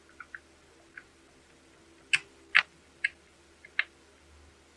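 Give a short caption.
Hand screwdriver driving small screws into a 3D-printed plastic enclosure lid: a string of irregular sharp clicks and taps as the metal tip meets the screw heads and plastic.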